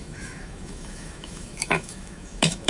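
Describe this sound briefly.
Small hammer striking a drum brake shoe held over a steel valve stem, setting the rivets of a new brake liner.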